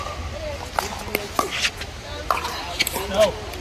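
Pickleball rally: paddles hitting a plastic ball in four sharp pops about a second apart, the loudest about half a second in, with fainter pops in the background.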